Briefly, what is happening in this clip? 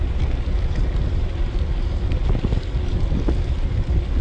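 Wind buffeting the microphone.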